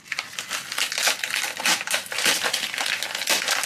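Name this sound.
snack packet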